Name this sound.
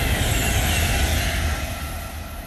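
steam locomotive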